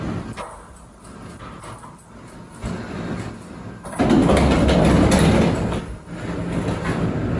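Elevator doors sliding along their track: after a quiet stretch, a sudden rumble about halfway through that lasts about two seconds and then fades.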